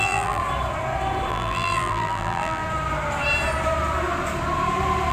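Domestic cat meowing loudly several times, each call a short rising-then-falling cry.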